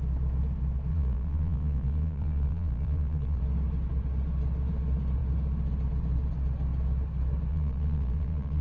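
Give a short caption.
The nine-cylinder Pratt & Whitney R-1340 Wasp radial engine of an AT-6 Texan running steadily in flight, heard inside the rear cockpit as a loud, even, low drone.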